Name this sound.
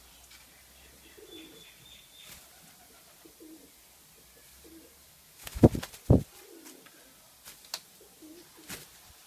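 dove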